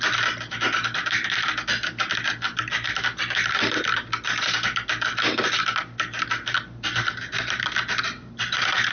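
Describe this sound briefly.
Keychron K6 mechanical keyboard with Keychron red linear switches and ABS plastic keycaps being typed on: fast runs of keystrokes with a few short pauses.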